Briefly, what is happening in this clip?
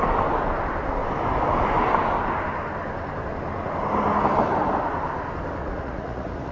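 Road traffic passing a stopped motorcycle.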